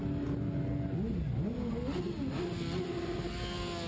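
Several motorcycle engines running close by, revved up and down as the bikes roll past slowly, their pitches rising and falling over one another.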